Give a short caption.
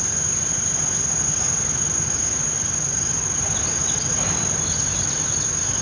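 Crickets trilling in one steady, unbroken high-pitched tone.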